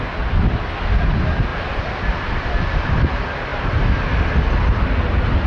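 Airbus A350 airliner on final approach, its two Rolls-Royce Trent XWB engines giving a steady, dense jet noise that grows slightly louder as it nears. A faint thin whine sits over it in the middle.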